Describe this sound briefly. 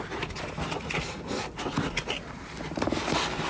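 Cardboard packaging being opened by hand: scattered scrapes, rustles and light knocks of cardboard as a box is worked open and an inner box is slid out.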